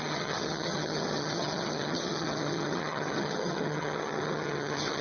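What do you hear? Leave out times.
Sawmill machinery running: a loud, continuous mechanical din from the saws, motors and timber-handling rollers, with a steady low hum throughout and whines that come and go above it.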